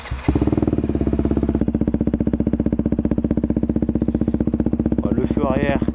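A motorcycle engine comes on abruptly about half a second in and then idles steadily and loudly with an even, rapid pulse.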